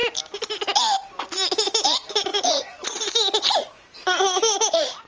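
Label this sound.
toddler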